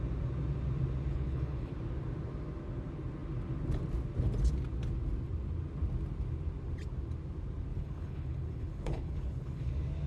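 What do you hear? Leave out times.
A car driving along a road, heard from inside the cabin: a steady low rumble of engine and tyres.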